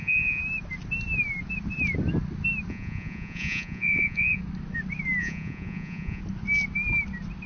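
A person whistling a tune in clear held and sliding notes, with short breaks, over a low steady rumble.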